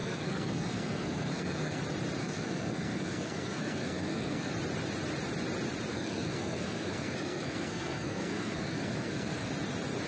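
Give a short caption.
Steady, even rushing of water pouring through a river weir's gates, unbroken throughout.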